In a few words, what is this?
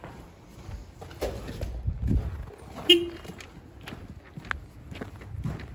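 footsteps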